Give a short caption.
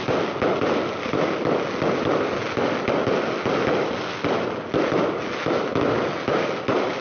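Aerial fireworks going off.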